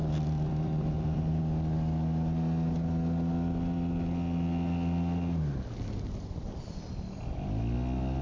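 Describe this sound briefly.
Outboard motor driving an inflatable boat at speed.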